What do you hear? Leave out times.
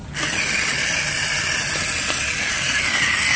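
Radio-controlled toy monster truck's motor and gears whirring as it drives, cutting out briefly several times and starting up again.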